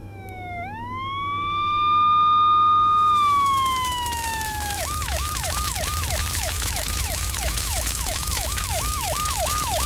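Police siren: one long wail that rises, holds and slowly falls, then switches about five seconds in to a fast yelp of about three sweeps a second. From about three seconds in, a dense crackling hiss runs beneath it.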